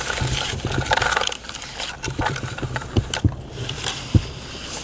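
Plastic toy CAT skid steer loader pushed by hand through wet, gritty mud, its bucket scraping and crunching, with scattered sharp clicks.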